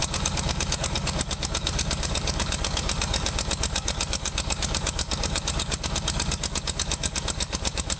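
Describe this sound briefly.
Onan CCK two-cylinder air-cooled gas engine on a 1973 Miller welder running with a quick, even pulsing beat. It is misfiring on one cylinder, which the owner blames on a bad intake gasket.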